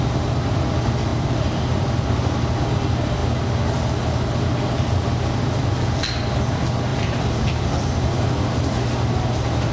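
Steady low hum with a constant background noise and no speech; a faint click about six seconds in.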